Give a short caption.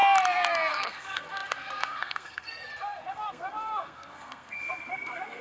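Several voices shouting and calling to one another across an open sports field, overlapping and mostly unclear.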